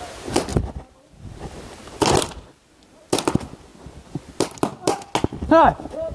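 Exchange of paintball pistol fire: sharp single pops, one about half a second in, then more in quick succession over the next few seconds. A man's short shout comes near the end.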